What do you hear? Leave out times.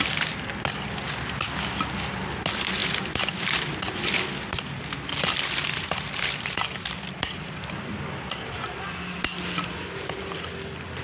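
Small hand hoe chopping into soil and leaf litter.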